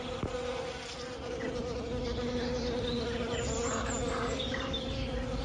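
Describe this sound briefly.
Bees foraging at hellebore flowers, buzzing in a faint, steady hum.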